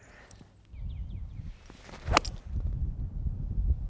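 A golf club striking a golf ball once, a single sharp crisp click a little past halfway, over a low rumble.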